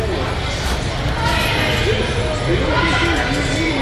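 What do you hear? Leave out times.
Indistinct voices of other people talking at a distance over a steady low hum.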